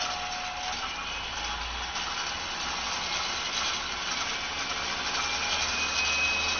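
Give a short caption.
MX-210V 8x16 benchtop metal lathe running with its spindle and gear train being sped up, from about 340 to about 1,000 rpm. The drive's whine rises in pitch and grows steadily louder.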